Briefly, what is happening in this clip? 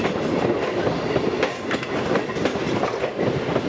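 Passenger coaches of a train rolling past close by, with a continuous rumble and the wheels clacking over the rail joints.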